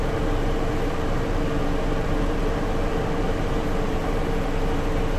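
Steady hum of machinery running inside a fiber-splicing van: an even drone with a constant tone that does not change.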